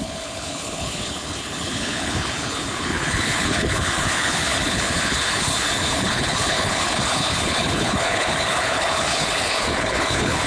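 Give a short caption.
Helicopter with its turbine engine running on the ground: a steady whine over rotor and engine rumble.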